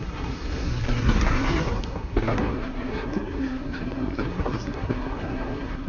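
Downhill mountain bike under way: tyres running over dirt and rock, the bike rattling with many sharp knocks, and wind rushing over the helmet camera's microphone, loudest about a second in.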